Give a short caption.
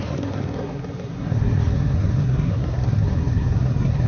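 Older vehicle's engine idling as it warms up after a cold start, heard from inside the cab.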